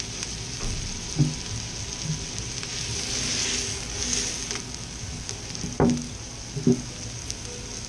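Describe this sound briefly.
Seasoned mahi mahi fillet sizzling in olive oil on a hot electric griddle at 350 degrees, a steady frying hiss.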